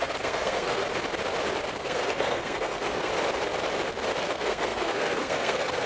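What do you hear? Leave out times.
Wind rushing over the microphone of a motorcycle under way, with the engine and tyre noise blended beneath it at a steady cruising speed.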